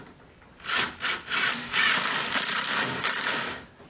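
Cordless drill driving a screw into the wood of a rustic log swing to firm up its frame: a couple of short bursts about a second in, then a longer run that stops near the end.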